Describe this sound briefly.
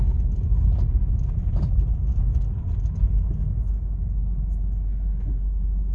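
A car driving, its engine and tyres making a steady low rumble.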